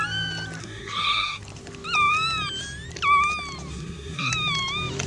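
Newborn puppy squealing in short, high-pitched cries, about six of them, each rising and then dropping in pitch.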